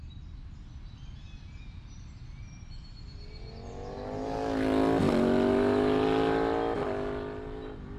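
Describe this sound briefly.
Ducati Panigale V4 SP2's 1,103 cc Desmosedici Stradale V4 accelerating hard through the gears, its pitch climbing and dropping back at each upshift.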